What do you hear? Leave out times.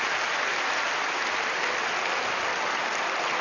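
A large assembly applauding in a long standing ovation.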